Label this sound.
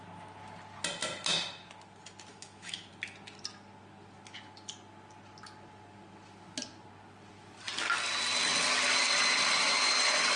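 hand mixer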